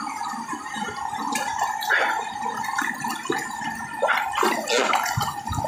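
Creek water splashing and sloshing around people wading in it, with a few sharper splashes about two seconds in and again around four to five seconds in, over a steady faint whine.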